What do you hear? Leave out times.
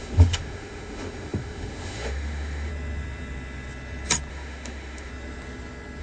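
Metal clicks and knocks as a key is set and tightened in the clamp of an Xhorse key-cutting machine.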